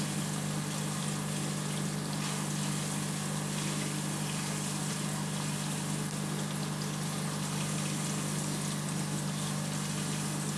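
Aquarium pump running with a steady low hum, and water trickling.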